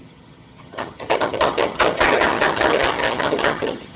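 A small audience applauding at the end of a talk, the claps starting about a second in and stopping just before the end.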